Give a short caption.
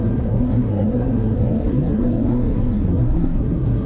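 Audi B9 RS4's twin-turbo V6 with a Milltek exhaust under hard acceleration on track, heard from inside the cabin.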